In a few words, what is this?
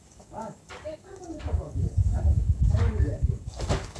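duck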